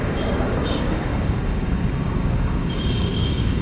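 Street traffic on a city road: a steady rumble of passing vehicles. A few short high-pitched chirps come through about half a second and a second in, and a longer one near three seconds.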